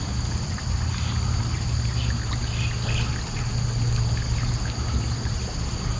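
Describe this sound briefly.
A steady low hum with water trickling over it, without a break.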